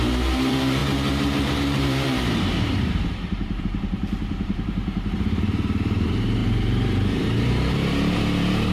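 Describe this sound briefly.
Jawa 42 Bobber's single-cylinder engine revved hard through its dual exhaust.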